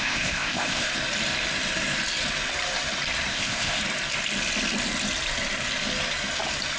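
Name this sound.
sink tap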